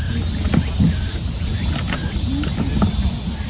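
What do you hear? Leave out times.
A steady, high-pitched insect chorus, with scattered light knocks and rustles of football equipment being packed into bags.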